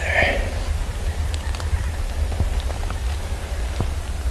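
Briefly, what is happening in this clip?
Footsteps through dry leaf litter on a forest floor, with scattered faint crackles of leaves and twigs, over a low steady rumble on the microphone.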